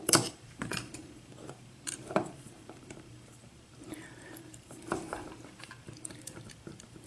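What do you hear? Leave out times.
Light metal clicking, tapping and clinking as a Russwin six-pin cylinder lock is worked on by hand with small tools to take it apart, with scattered sharper clacks.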